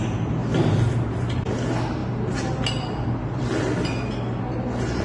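Sipping cold broth from a small porcelain bowl in a few short bursts, with metal utensils clinking against the bowl; one sharp ringing clink about two and a half seconds in.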